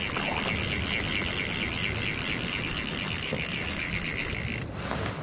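Fly reel spinning, its drag clicking in a rapid, even ratchet for about five seconds as line runs on or off the spool, then stopping sharply.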